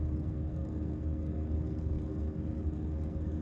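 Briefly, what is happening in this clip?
Airliner's turbofan jet engines running at climb power, heard inside the cabin during the climb just after takeoff: a loud, steady low rumble with a steady hum over it.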